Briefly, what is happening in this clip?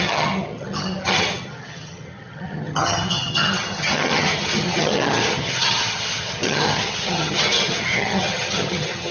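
Scattered clinks and knocks, as of household objects or utensils being handled, over a low steady hum.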